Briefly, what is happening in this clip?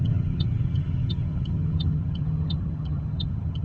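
Car engine idling while stopped, heard from inside the cabin.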